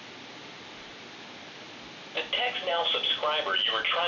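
An open telephone line hissing steadily, then about two and a half seconds in a voice comes over the phone line, thin and cut off in the highs.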